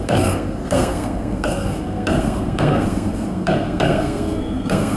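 Marker pen writing on a whiteboard: a string of short, fairly quiet scratchy strokes, one or two a second, as letters are written.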